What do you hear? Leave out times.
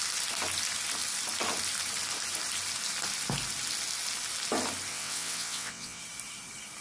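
Sliced onions sizzling in hot mustard oil in a non-stick kadhai, stirred with a wooden spatula that scrapes and clicks against the pan.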